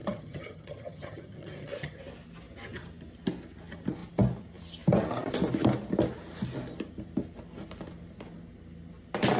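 A cardboard parcel box being handled and laid down on a wooden table: scattered knocks and scraping, with a run of louder knocks and rubbing about halfway through and one more sharp knock near the end.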